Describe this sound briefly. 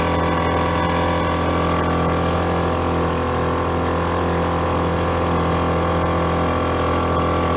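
Small vintage outboard motor running steadily, pushing a small boat along.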